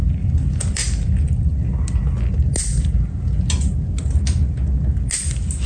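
Stainless steel nail nippers cutting through a thick, overgrown toenail: three sharp snaps about a half, two and a half and four and a half seconds in, with lighter clicks of the jaws between, over a steady low hum.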